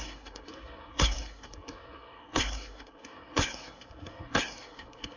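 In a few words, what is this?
gunshot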